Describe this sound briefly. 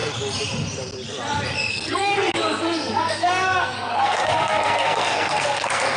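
Sounds of a youth basketball game in a gymnasium: the ball bouncing on the hardwood and players and spectators calling out.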